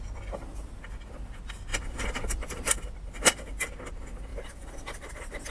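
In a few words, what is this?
bolts handling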